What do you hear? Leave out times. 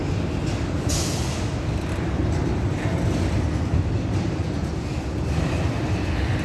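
Norfolk Southern freight train rolling past: a steady heavy rumble of wheels on rail.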